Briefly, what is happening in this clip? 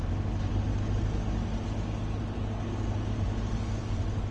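Steady low rumble of engine and road noise inside a moving car's cabin.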